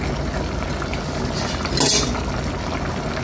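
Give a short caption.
Metal kitchen utensils clinking and scraping against a cooking pot and a small strainer: about six separate clatters.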